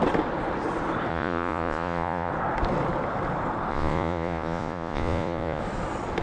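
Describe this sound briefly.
Longboard wheels rolling steadily over asphalt, a continuous rumbling roar with scattered light ticks and knocks, mixed with the noise of street traffic around it.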